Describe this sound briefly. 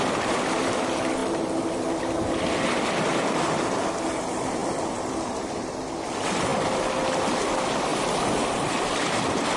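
Gentle sea surf washing onto the shore.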